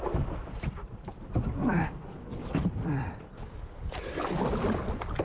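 A canoe being paddled on a river: paddle strokes splash and swirl the water, with several sharp knocks. A man's voice sings along without clear words.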